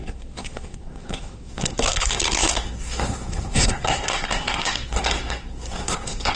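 A tarot deck being shuffled by hand: a run of quick papery card flicks, with a denser rush of cards about one and a half seconds in and a sharp snap about three and a half seconds in.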